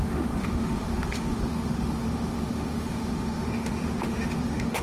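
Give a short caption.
Steady low mechanical hum with a constant tone, like a fan or distant engine.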